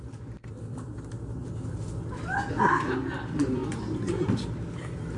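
Indistinct voices of people talking in a room, loudest around the middle, over a steady low hum.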